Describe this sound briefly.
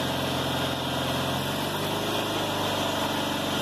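Kohler Magnum 18 air-cooled opposed-twin engine idling steadily at a very low, cold idle, its note shifting slightly a few times.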